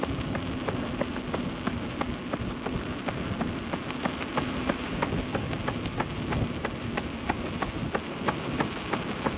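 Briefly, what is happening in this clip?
Steady wind rush and road noise from a camera moving along at running pace, under a low steady hum that drifts slightly up and down in pitch, as from a motor.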